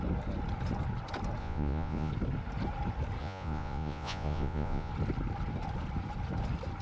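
Wind rumbling and buffeting on the microphone aboard a small inflatable boat, over a faint steady hum. A few short, sharp ticks come through, the clearest about halfway.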